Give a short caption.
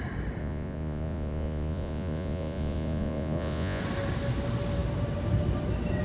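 Keikyu 600 series electric train pulling away.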